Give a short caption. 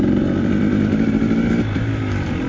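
Dirt bike engine revving up and falling back again and again as it is ridden hard over a rocky, rooty trail, with scattered knocks from the bike hitting rocks.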